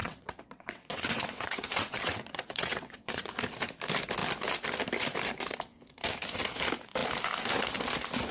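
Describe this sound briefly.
Plastic food packaging crinkling and rustling as the plastic bag of a frozen noodle meal kit is handled and its plastic-wrapped tray is pulled out.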